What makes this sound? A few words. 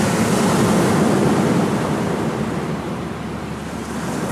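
ocean waves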